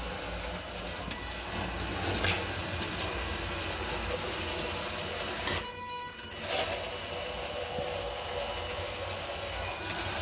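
Homemade robotic wet swiffer running steadily over tile, its drive motors humming. A sharp knock comes about two and a half seconds in, and another near six seconds as it meets the door; the motors then pause briefly before starting again.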